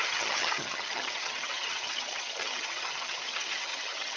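Marinated fish pieces deep-frying in hot ghee in a large karahi: a steady, dense sizzle and crackle of bubbling fat, strongest in the first second just after a fresh piece goes in.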